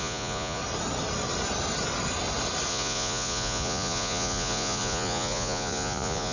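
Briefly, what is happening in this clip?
Oxy-acetylene brazing torch burning with a steady hiss as copper refrigerant line joints are brazed to a new AC compressor.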